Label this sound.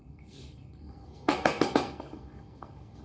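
spoon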